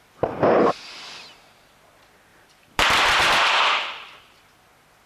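.22 target pistols firing on an indoor range, several shooters firing at once. A short burst of shots comes under half a second in, then a longer volley of closely overlapping shots about two and a half seconds in. Each burst echoes briefly in the hall.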